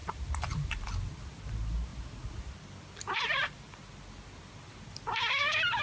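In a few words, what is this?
cat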